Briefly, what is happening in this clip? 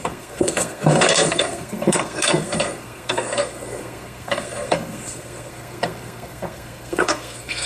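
Scattered, irregular light clicks and short rustles as a wooden tapestry needle is worked over and under the warp threads of a wooden frame loom and yarn is drawn through.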